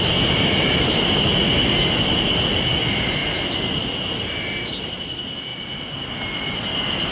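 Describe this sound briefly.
Cicadas singing in chorus.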